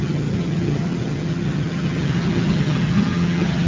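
A steady low drone of several held low tones, growing a little louder about two seconds in.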